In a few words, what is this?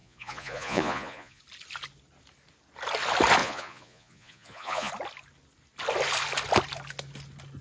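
wading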